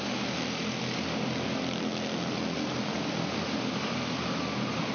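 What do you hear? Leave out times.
A pack of quarter midget race cars running at speed around an indoor track, their small single-cylinder engines blending into one steady, unbroken buzzing drone.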